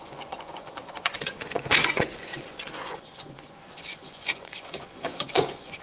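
Small clicks and taps of hardware being handled inside a PC case as the graphics card is unseated and lifted out, with a sharp click about two seconds in and another about five and a half seconds in.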